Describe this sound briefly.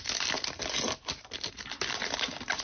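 Foil wrapper of a Topps Stadium Club baseball card pack being torn open and crinkled by hand: a run of irregular crackles and rips. The pack is a struggle to get open.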